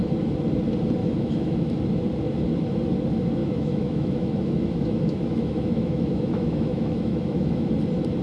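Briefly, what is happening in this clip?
Cabin noise inside a Ryanair Boeing 737-800 on its takeoff run: the CFM56 jet engines at takeoff thrust and the runway rumble make a steady, deep roar, with a few faint rattles.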